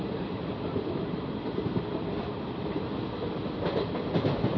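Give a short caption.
Express passenger train running at speed, heard from an open coach doorway: a steady rumble of wheels on rail.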